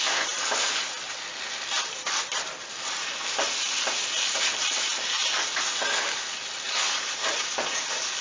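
Thick kalakand mixture of milk and ricotta sizzling in a hot nonstick pan while a silicone spatula stirs and scrapes through it, the steady hiss broken by soft scraping strokes and occasional light knocks. This is the final stage of cooking the mixture down until the milk has dried out.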